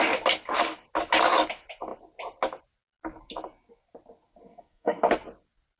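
Hands handling plastic model-kit parts and a small glass bottle of plastic cement on a cutting mat: a run of short, irregular clatters and rubs, busiest in the first two seconds. A few sharper clicks about five seconds in, as the bottle's screw cap is twisted off.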